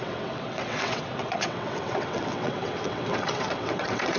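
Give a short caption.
Drinks cans and plastic salad containers being set onto the wire shelves of a refrigerated vending kiosk.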